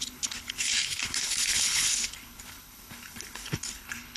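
Paper wrapper of a chocolate bar crinkling and rustling as it is handled: a run of quick crackles about a second in, lasting about a second and a half, then a few faint ticks.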